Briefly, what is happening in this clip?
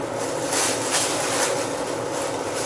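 Plastic cling film crinkling and rustling as hands lift and smooth it over a rolled-out sheet of pastry dough, in a series of short, irregular bursts.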